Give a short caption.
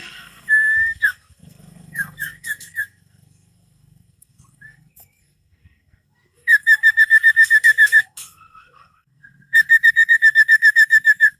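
Iora (sirtu) singing: a few short whistled notes and slurs.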